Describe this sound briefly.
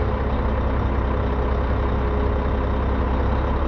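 Scania R420 truck's diesel engine running steadily as the truck reverses slowly.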